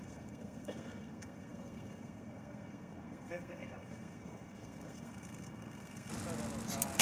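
Recurve bow shot: a single sharp snap of the released bowstring near the end, then a second, shorter click just over half a second later, over a quiet, steady crowd background.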